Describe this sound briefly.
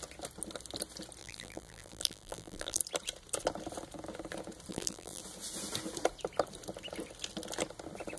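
Indian Runner ducklings peeping and moving about in straw bedding, with many small scratching, rustling and clicking sounds from their feet and bills.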